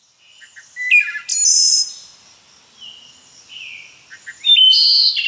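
Small birds calling: two clusters of high chips and buzzy notes, one about a second in and a louder one near the end, with faint single notes between.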